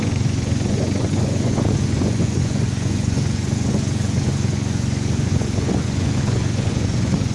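Small motorboat's engine running at a steady, even speed, heard from on board over the noise of water rushing past the hull.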